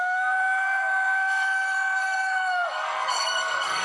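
A long, high 'woooo' cheer from someone in the audience, held on one pitch for about three seconds and dropping off at the end, cheering on a graduate.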